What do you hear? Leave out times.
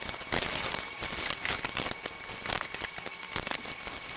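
Hands fitting an AR XA turntable's sprung metal subchassis into its wooden plinth while the new suspension springs go in: scattered small clicks and knocks of metal parts, with paper crinkling.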